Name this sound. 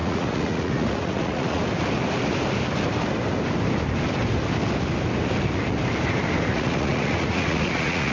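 car wind noise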